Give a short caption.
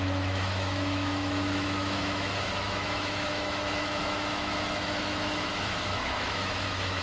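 Car engine running at steady revs.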